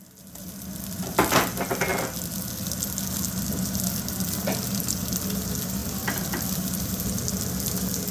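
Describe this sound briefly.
Slices of ham sizzling in oil in a rectangular cast-iron pan.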